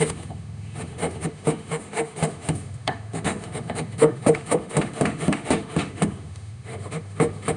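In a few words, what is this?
wood chisel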